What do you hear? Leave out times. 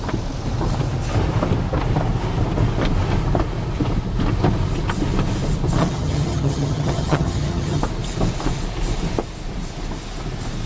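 Automatic car wash heard from inside the car: a steady low rumble with water spraying and drumming on the glass and body, broken by many short slaps and knocks as the wash's cloth strips sweep over the car.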